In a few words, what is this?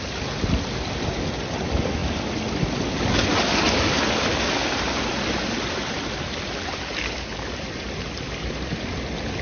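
waves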